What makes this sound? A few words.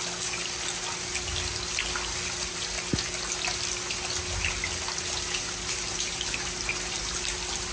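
rain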